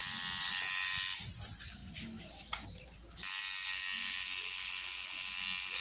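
Coil tattoo machine buzzing steadily as it works ink into skin; it stops about a second in and starts buzzing again about two seconds later.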